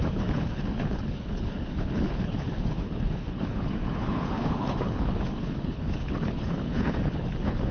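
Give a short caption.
Wind buffeting the microphone of a cyclist riding downhill.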